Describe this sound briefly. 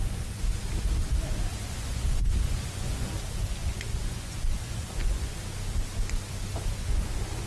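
Low wind rumble on the microphone. Over it come faint clicks from a tiny .22 Short pocket revolver being handled, its cylinder turned by hand.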